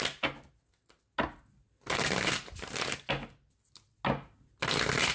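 A deck of tarot cards being shuffled in three bursts, each about a second long and starting sharply.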